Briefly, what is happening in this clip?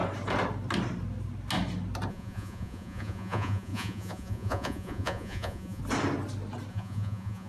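Magnetic screwdriver and a small screw clicking and scraping against the printer's sheet-metal frame as the screw is worked into a hard-to-reach hole.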